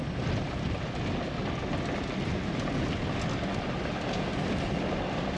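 Pickup truck driving: steady engine and road noise, even throughout.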